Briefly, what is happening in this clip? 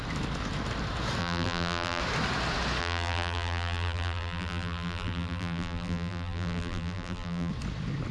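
Steady road and wind rumble on a bike-mounted action camera's microphone during a slow climb.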